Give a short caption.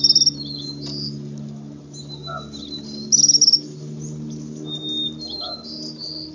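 A flock of American bushtits twittering: many short, high, thin calls throughout, with a few much louder calls.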